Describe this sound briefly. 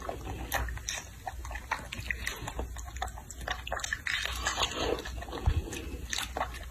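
A baby macaque eating strawberries, with irregular short bites and chewing.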